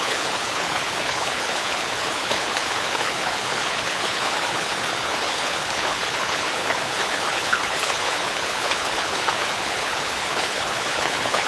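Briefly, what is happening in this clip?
Light rain falling steadily, an even hiss of drops with a few sharper drips standing out now and then.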